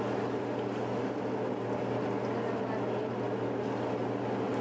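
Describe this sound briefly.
Diced onion and minced garlic sizzling steadily in hot oil in a nonstick wok as they are stirred, over a steady low hum.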